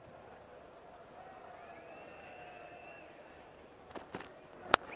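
Low stadium crowd murmur, then near the end a couple of soft knocks and a single sharp crack of a cricket bat striking the ball.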